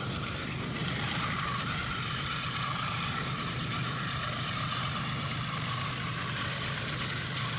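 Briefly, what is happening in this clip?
Steady engine drone with road and wind noise, heard from a vehicle driving at an even speed.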